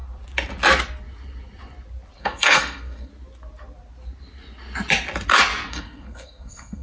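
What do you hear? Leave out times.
A large kitchen knife chopping down through a firm slab of chilled tapioca dough and striking a glass cutting board.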